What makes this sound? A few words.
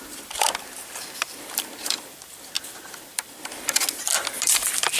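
handling noise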